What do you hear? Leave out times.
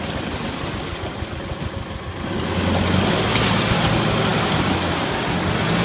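Isuzu D-Max ute's engine running under load as it tries to drive out of a mud bog.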